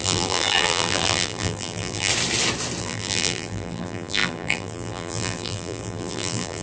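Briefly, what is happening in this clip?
Wet chewing and lip smacking while eating sticky, sauce-glazed pork trotters, with wooden chopsticks clicking against the pan and dishes. Scattered sounds throughout.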